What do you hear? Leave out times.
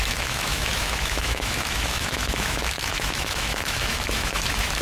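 Steady gentle rain, with many separate drops landing close by as sharp irregular ticks over an even hiss.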